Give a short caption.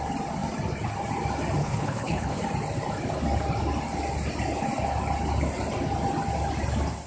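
Steel plate shot blasting machine running: a loud, dense mechanical din with a pulsing low hum.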